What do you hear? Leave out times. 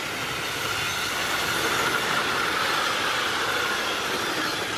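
Container freight train rolling past on the track, with a high, wavering squeal from the wheels.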